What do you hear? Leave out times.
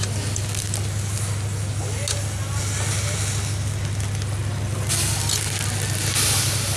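Stuffed beef rolls sizzling on a wire grill rack over charcoal, with a few sharp clicks of metal tongs against the grate as the meat is turned.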